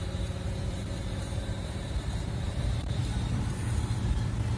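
Car interior noise while driving on a wet road: a steady low rumble of engine and tyres.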